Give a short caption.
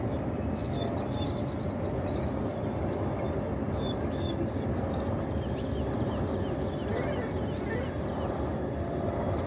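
Rose-ringed parakeets calling.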